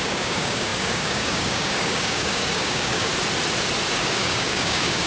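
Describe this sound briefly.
Water rushing over a small mill dam: a loud, steady, even rush with no rhythm or pitch.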